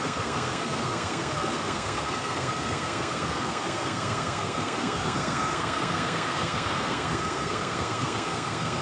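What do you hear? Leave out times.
Steady rush of water from a jungle waterfall and stream, with a thin high-pitched tone held steady through it.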